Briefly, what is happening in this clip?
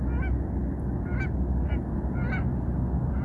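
A flock of birds calling.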